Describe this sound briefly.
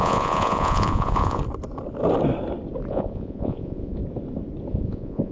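Sea water sloshing and splashing with wind on the microphone.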